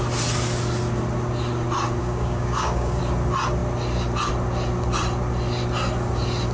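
A man breathing hard in short, sharp exhales while doing push-ups, about one puff every 0.8 seconds (one per rep), starting about two seconds in. A steady low hum runs underneath.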